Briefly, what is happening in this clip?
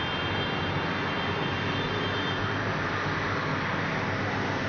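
Steady road traffic from a busy city street: a continuous wash of car and truck engines and tyres.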